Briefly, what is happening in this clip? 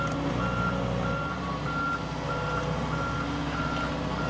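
Volvo EC160DL excavator's diesel engine running under work.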